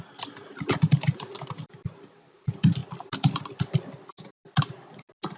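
Typing on a computer keyboard: quick runs of faint key clicks, with a short pause about one and a half seconds in.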